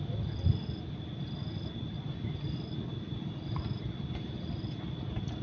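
Insects calling: a steady high whine with a short rising chirp repeating about once a second, over a low background rumble. A single soft knock about a second in.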